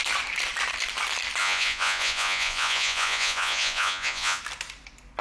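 Ice rattling hard inside a metal cocktail shaker as it is shaken, a fast, dense clatter that stops about four and a half seconds in.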